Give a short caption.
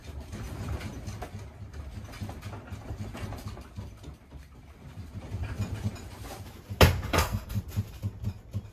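Knocking and rattling in a small room over a low rumble.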